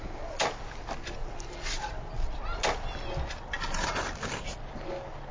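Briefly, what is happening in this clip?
Spades digging into wood-chip mulch and soil.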